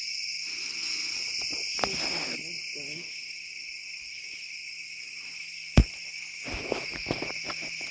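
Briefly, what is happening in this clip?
Crickets chirping in a steady night chorus.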